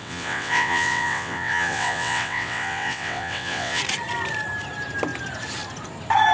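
Roosters crowing in long, drawn-out calls, followed near the end by a louder call.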